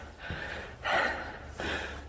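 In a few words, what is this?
breathing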